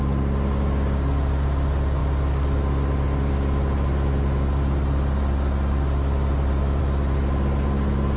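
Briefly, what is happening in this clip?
Cessna 172's single piston engine and propeller droning at a steady, unchanging pitch and level in flight, heard from inside the cockpit cabin.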